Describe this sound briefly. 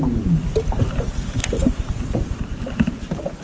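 Low rumble of small waves slapping against an aluminum boat's hull, with scattered clicks from a baitcasting rod and reel being handled.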